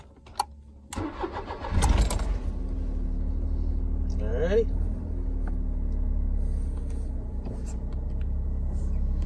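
A car engine cranking and catching about one and a half seconds in, then idling with a steady low rumble. A few sharp clicks come first.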